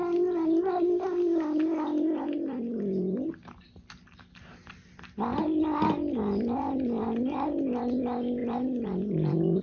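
A domestic cat making long, wavering, moaning yowls as it eats wet food off a plate, with the wet clicks of its chewing. Two calls of about four seconds each with a short pause between, and a third beginning near the end.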